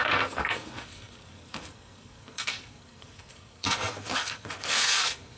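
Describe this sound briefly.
A deck of tarot cards being shuffled and handled by hand.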